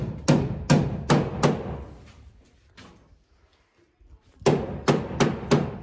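Hammer blows at building work, struck in a steady rhythm of about two to three a second: five blows, a pause of about three seconds, then six more.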